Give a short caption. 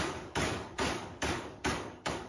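Hammer driving a roofing nail through a corrugated metal roofing sheet into the wooden roof frame.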